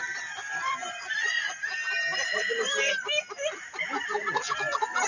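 A flock of hens and roosters clucking steadily, with a rooster crowing once in the middle.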